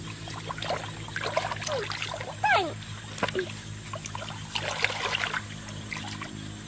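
Hands splashing and sloshing through shallow muddy water, groping in the mud for fish, in irregular small splashes, over a steady low hum.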